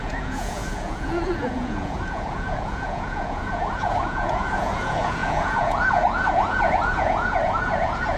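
Emergency vehicle siren in a fast yelp, its pitch swooping up and down about three times a second, growing louder to a peak about two-thirds of the way through.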